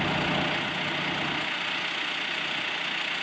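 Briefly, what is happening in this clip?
John Deere utility tractor's diesel engine idling steadily.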